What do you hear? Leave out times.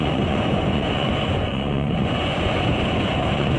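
Airbus A340's four jet engines running at taxi power as the airliner rolls past, a steady loud rumble and hiss with a thin high whine.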